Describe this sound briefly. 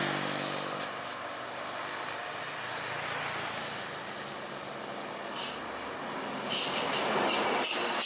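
Roadside traffic on an uphill highway: heavy trucks and other vehicles pass one after another, their engines running under load.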